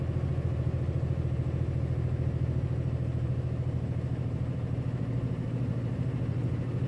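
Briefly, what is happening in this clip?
Steady low drone of a pickup truck's engine and tyres while cruising on a paved road, heard from inside the cab.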